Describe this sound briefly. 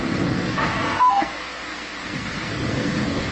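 Short snatches of thin, narrow-band voice chatter over a communications radio loop, too muffled to make out. Under it runs a steady background hiss and hum.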